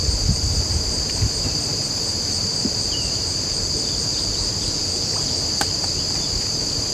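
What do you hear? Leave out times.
A steady, high-pitched chorus of insects drones throughout.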